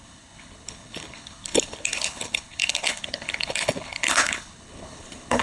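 Handling noise from a Canon EOS M mirrorless camera being turned over in the hands: after a quiet start, a run of sharp clicks and crackly rustles, loudest about four seconds in.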